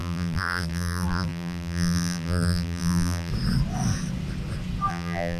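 A baby sucking on a milk bottle, with snuffly breathing and sucking sounds in short bursts about twice a second; one louder burst comes about half a second in.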